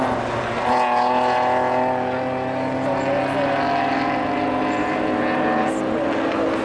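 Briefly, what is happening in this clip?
Drift cars, a Mazda MX-5 and a Nissan Silvia, revving hard in tandem, their engine notes repeatedly climbing and dropping as the throttle is worked, with tyre squeal.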